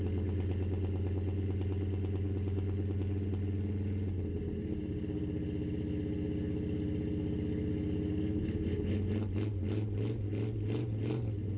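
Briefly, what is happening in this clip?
Engine of a 1978 Chevrolet pickup being cold-started. It cranks in two short tries.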